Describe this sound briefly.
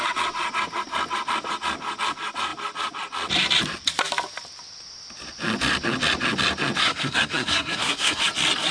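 Hand saw cutting through old weathered wooden boards in quick, even back-and-forth strokes. It goes in three long runs, broken by short pauses.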